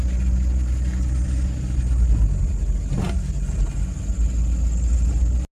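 Steady low rumble of engine and road noise inside a moving car's cabin, with a brief sound falling in pitch about three seconds in. The sound cuts off suddenly near the end.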